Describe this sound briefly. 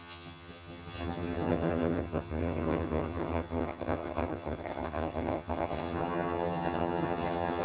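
Rain falling with a dense, crackling patter.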